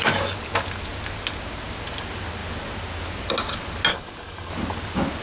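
Large metal spoon clinking against a metal cooking pot as thyme stems are fished out of the stew. A quick cluster of clinks comes at the start, then two single clinks about three and a half seconds in, with faint knocks after.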